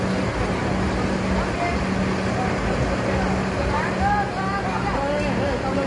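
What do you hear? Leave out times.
Steady low hum of a large coach's engine idling, under people chatting nearby.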